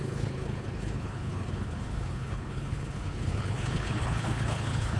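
Street traffic: motor vehicles running, a steady low rumble, with a passing vehicle growing louder near the end.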